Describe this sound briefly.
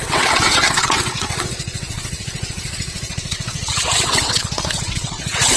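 Irregular splashing and trickling water as plastic-bottle fish traps are lifted out of shallow muddy water and shaken out, with fish splashing.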